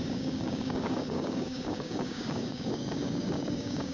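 Quadcopter's brushless motors and propellers humming steadily, with gusty wind crackle on the microphone; the hum fades for a moment in the middle and comes back near the end.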